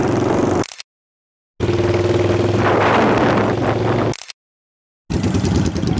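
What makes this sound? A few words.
motorcycle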